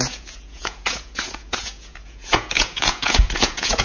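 A tarot deck being shuffled by hand: a few scattered card sounds at first, then a quick run of card slaps and riffles from about halfway in, with a few soft thumps.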